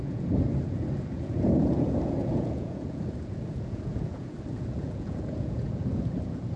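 Thunder rumbling over steady rain, swelling to its loudest about one and a half seconds in, dying away, then building again near the end.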